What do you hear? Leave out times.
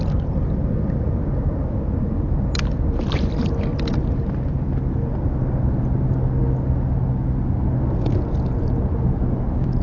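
Hooked largemouth bass splashing at the water's surface in several short bursts as it is landed.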